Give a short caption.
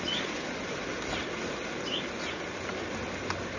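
Steady patter of light rain with a small bird chirping over it.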